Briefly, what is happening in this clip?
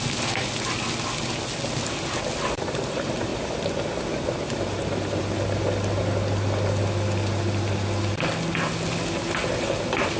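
Butter and oil sizzling in a nonstick frying pan.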